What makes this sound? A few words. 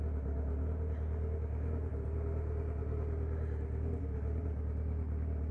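motorcycle engine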